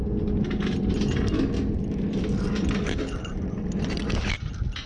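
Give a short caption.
Liebherr LTM mobile crane's diesel engine running.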